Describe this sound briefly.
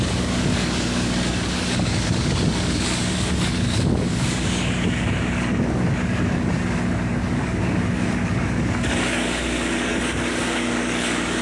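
A boat's Mitsubishi 4DR5 four-cylinder diesel engine runs steadily under way, a constant drone. Water rushes along the hull and wind buffets the microphone.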